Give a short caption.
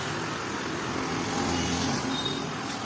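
Busy roadside ambience.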